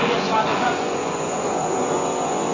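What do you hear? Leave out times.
A motor or machine running with a steady, even hum.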